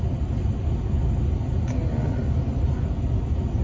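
Steady low rumble with no clear pitch, with one faint click about two seconds in.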